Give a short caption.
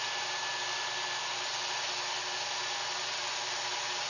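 Work Sharp Ken Onion Edition electric belt sharpener running steadily with a P120 abrasive belt, with a steady high whine.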